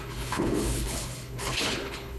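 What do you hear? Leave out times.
Irregular knocks and clatter from an aluminium-framed glass door being handled and fitted into its frame.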